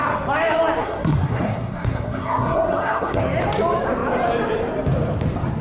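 Voices talking and calling across a gym, with one sharp, loud smack of a volleyball about a second in and a few fainter knocks after it.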